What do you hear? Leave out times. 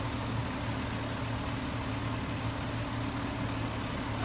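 Steady low drone of a fire engine's diesel engine running.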